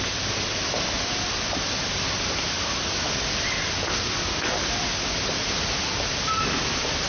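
Steady background hiss with faint, scattered clicks and a few brief high chirps.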